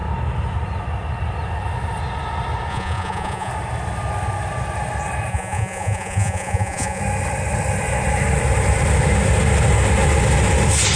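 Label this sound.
diesel locomotive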